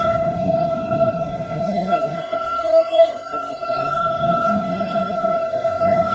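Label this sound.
siren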